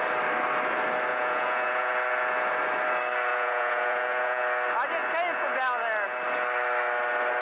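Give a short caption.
Honda PA50II Hobbit moped's small two-stroke engine running steadily at road speed, its pitch rising and falling briefly a few times.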